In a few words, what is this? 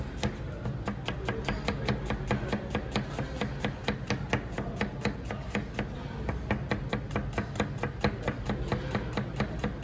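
knife chopping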